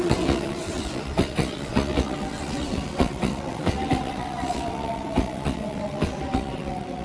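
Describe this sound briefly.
Shin-Keisei 8800-series electric train running into the station: wheels clicking over rail joints and a motor whine falling in pitch as it slows.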